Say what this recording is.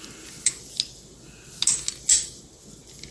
Sound effects > Objects / House appliances
FOODCook-Samsung Galaxy Smartphone, CU Garlic Press, Press Garlic Nicholas Judy TDC
A garlic press pressing garlic.